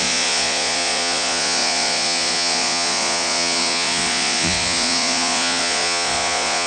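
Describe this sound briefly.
Stick vacuum cleaner running steadily on carpet.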